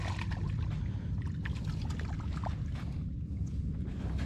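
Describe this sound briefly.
Steady low wind rumble on the microphone, with scattered light splashes and clicks as a small hooked bass is drawn in through shallow water to the bank.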